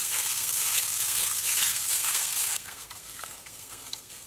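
Sliced raw pork being kneaded by a hand in a plastic glove with sticky palm sugar in a plastic bowl: wet squishing and squelching. It stops about three seconds in, leaving only faint small handling sounds.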